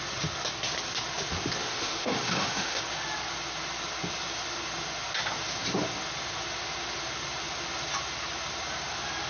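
Steady background hiss with a few light clicks and knocks, a cluster in the first three seconds and a sharper single one about five and a half seconds in.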